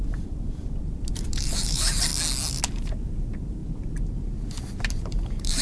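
Multiplier reel on a bent boat rod being cranked under the load of a heavy fish, with uneven clicking and two long hissy spells, about a second in and near the end. Underneath is a steady low rumble of wind on the microphone.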